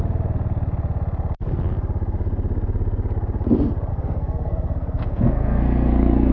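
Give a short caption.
Dual-sport motorcycle engine under way on a gravel road.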